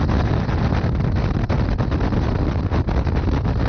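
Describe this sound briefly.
Wind rushing over the microphone of a Honda Gold Wing GL1800 cruising at highway speed, with engine and road noise underneath. Loud and steady, with no changes.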